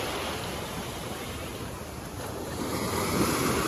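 Small surf waves washing in over a shallow beach, with wind buffeting the microphone. The rush of water eases about halfway through and builds again near the end.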